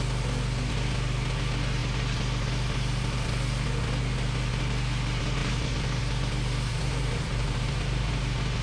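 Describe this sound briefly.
Engine-driven pressure washer running at a steady hum, with the continuous hiss of a surface cleaner spraying water across concrete.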